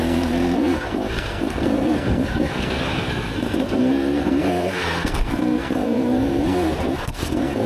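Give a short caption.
KTM EXC 300 TBI single-cylinder two-stroke enduro engine under way, revving up and down again and again as the throttle is opened and closed, its pitch rising and falling.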